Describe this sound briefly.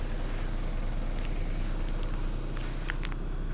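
Heuliez GX 127 city bus's diesel engine idling steadily at a stop, with scattered light clicks.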